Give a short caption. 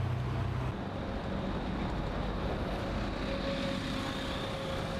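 A Mercedes-Benz Citaro single-deck bus driving past close by.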